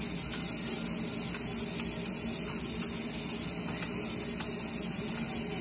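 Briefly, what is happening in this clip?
Egg fried rice sizzling steadily on a large flat iron griddle while two metal spatulas scrape, chop and toss it.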